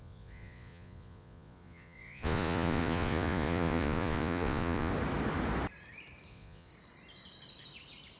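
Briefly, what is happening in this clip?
Cut-together city ambience: a steady hum of traffic.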